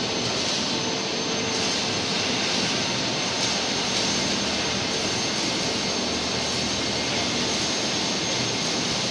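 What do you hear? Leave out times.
A steady, loud rushing hiss of air or gas.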